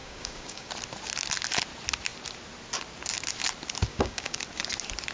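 Paper and cardboard handling as hockey cards are shuffled by gloved hands: short runs of crisp clicking and crackling, the heaviest about one and a half seconds in and again about three and a half seconds in.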